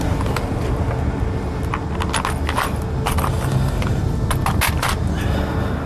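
Small metal hand tools clinking and rattling in a plastic tool case as they are picked through: scattered sharp clicks, in two clusters around the middle and about two-thirds of the way through.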